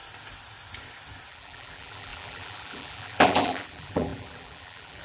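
Diced potatoes frying in olive oil in a pan, a steady sizzle. A brief louder noise breaks in about three seconds in, with a smaller one just after.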